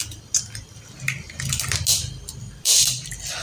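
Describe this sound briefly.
Wet river fish being handled in an aluminium basin: a string of short scrapes, slaps and knocks against the metal.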